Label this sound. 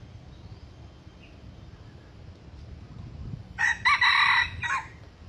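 junglefowl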